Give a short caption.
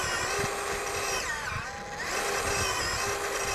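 DeWalt 60-volt cordless drill running a Power Planter auger into garden soil.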